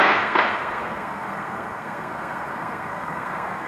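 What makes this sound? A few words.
fireworks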